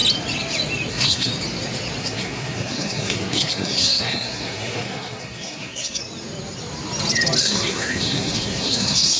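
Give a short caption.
Many caged songbirds chirping and whistling together: sharp calls and short whistled phrases that overlap throughout, over a steady murmur of crowd voices.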